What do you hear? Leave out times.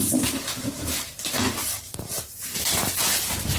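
Cardboard delivery box being opened and handled: irregular knocks, scrapes and rustles as its flaps are pulled open and the box is pushed about.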